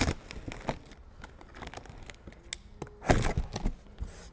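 Cardboard box and packaging being handled: scattered crinkles and small knocks, with a louder rustle and thump about three seconds in.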